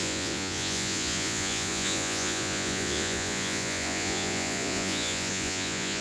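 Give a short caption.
Steady rushing outdoor noise with a low hum under it, and many short, high bird chirps scattered throughout.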